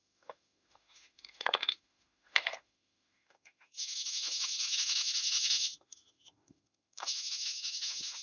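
A stiff brush scrubbing vinegar-softened rust off a steel sword blade, in two long bouts of rapid strokes, the second starting about a second after the first stops. Before that, a few brief handling noises as the blade is moved in the liquid.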